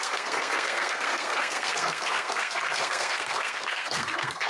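Audience applause, many people clapping steadily, tapering off near the end.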